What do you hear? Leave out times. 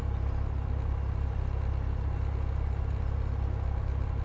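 Cessna 172's piston engine droning steadily at low taxi power, heard from inside the cockpit.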